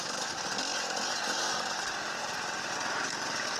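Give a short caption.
Enduro dirt bike engine close up, revving up and down over and over as the bike picks its way along a rough trail, with a few sharp knocks from the bike over rocks and roots.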